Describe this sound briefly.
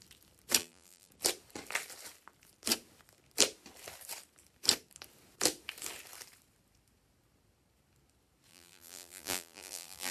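Hands squishing and kneading glossy slime: irregular sticky pops and crackles as trapped air is pressed out, with two short pauses.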